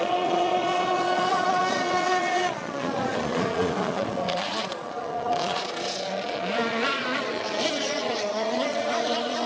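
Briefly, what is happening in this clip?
High-revving engines of vintage racing boats running at speed, a steady high note.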